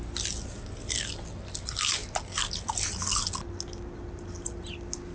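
Two people biting into Korean corn dogs and chewing the crunchy fried batter in a run of crisp crunches. The loudest crunches come about two and three seconds in, and the crunching stops a little past halfway.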